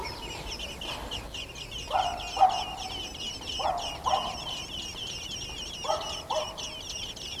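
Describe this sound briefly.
Eurasian blackbird nestlings begging: a fast, high-pitched chatter that runs on with two brief breaks.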